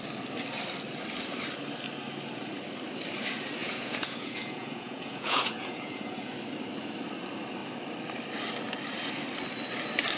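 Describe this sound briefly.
Dry fallen leaves rustling and crackling as they are moved and pressed, over a steady outdoor hiss.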